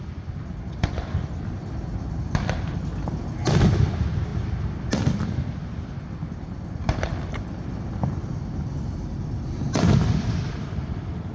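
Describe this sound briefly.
Fireworks display.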